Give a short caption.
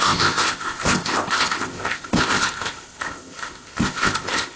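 Gloved punches landing on an Everlast heavy bag in irregular flurries of thuds.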